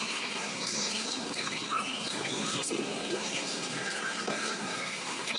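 Busy outdoor crowd ambience: a steady hiss of background noise dotted with many short, high-pitched squeaks and chirps.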